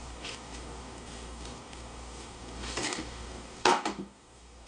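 Soft rustling and light ticks of fried nurungji (scorched rice crisps) being handled and stacked on a plate, then a sharp clatter a little before four seconds in as the metal tray is taken hold of.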